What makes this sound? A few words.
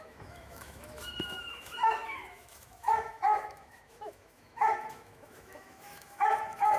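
dog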